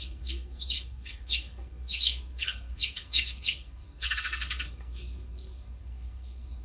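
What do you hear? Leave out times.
Eurasian tree sparrows chirping: many short, high chirps come irregularly throughout.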